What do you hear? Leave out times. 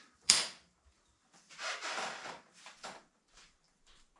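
Sharp clicks and snaps of a hand tool working on the wiring in an electrical panel.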